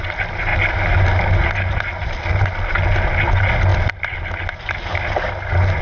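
Mountain bike rolling fast over a leaf-covered dirt trail: steady rolling and rattling noise with scattered clicks, under a low rumble of wind buffeting the microphone, easing briefly about three and a half seconds in.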